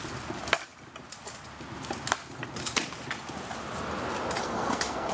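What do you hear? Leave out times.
Armoured sparring with swords and shields: a string of sharp, irregular knocks as blows land on shields and armour.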